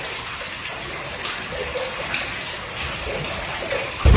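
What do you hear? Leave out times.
A small mountain creek running and trickling over rocks, a steady rush of water.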